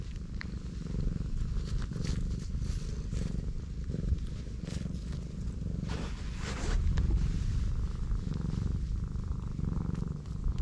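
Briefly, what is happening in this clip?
Black cat purring steadily while being stroked under the chin and on the head. A few brief rustles break in.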